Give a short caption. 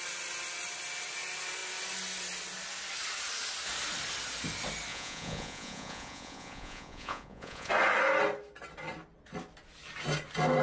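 Angle grinder fitted in a 45-degree chamfer guide, bevel-cutting along the edge of a tile.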